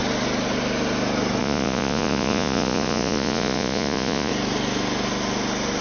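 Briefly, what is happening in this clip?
A portable band sawmill's small gasoline engine runs at steady full throttle while the band blade saws through a white oak log, with a hiss from the blade over a steady engine drone.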